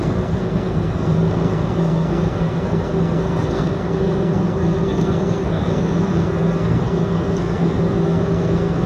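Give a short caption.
Road noise heard from inside a moving vehicle: a steady engine drone with tyre and wind noise.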